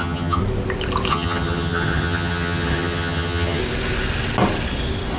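Sparkling water poured from an aluminium can into a glass, fizzing as it foams up. A single sharp knock about four and a half seconds in.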